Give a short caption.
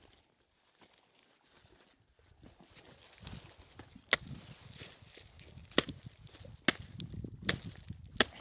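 Machete chopping a banana plant's trunk into short chunks: a series of sharp chops at irregular intervals, with quieter handling noise between them.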